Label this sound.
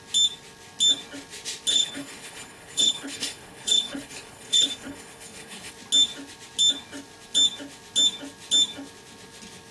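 printer touchscreen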